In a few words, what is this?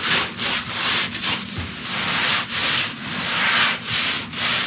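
sponge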